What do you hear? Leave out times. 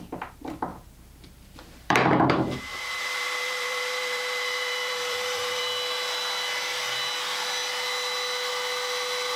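Makita 18V cordless drill driving screws into a steel concealed hinge on a birch ply door in several short bursts. Next comes a string of small clicks from a hand screwdriver.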